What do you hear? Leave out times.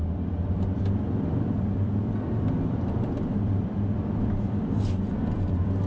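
Six-wheeler truck's engine running steadily on the move, a low drone with a few light rattles.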